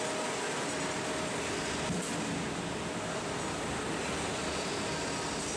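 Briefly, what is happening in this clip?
Milking parlour machinery running in a large rotary dairy parlour: a steady, unbroken mechanical noise with a few faint steady tones.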